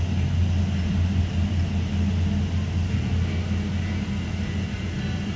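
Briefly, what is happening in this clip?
Steady low mechanical hum with a few fixed low tones, under an even hiss.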